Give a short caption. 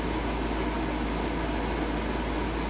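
Steady background hum and hiss.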